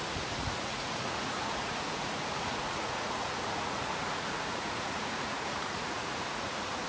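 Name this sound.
ambient noise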